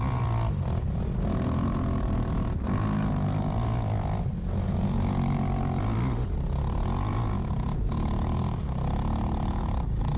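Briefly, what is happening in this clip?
Sidecar outfit's motorcycle engine running hard over rough grass.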